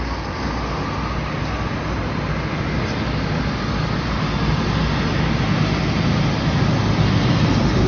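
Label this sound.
traffic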